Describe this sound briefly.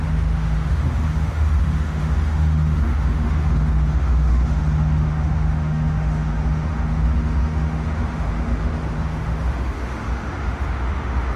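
Road traffic.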